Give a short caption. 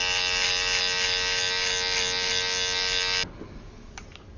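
Electric hair clippers buzzing steadily while cutting short hair at the sides and nape.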